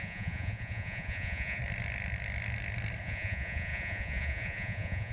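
Cessna 172's piston engine and propeller running steadily at low power, a deep even drone with a higher buzz above it, heard from a camera mounted on the wing strut.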